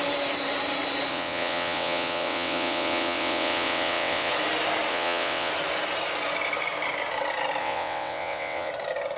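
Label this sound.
table saw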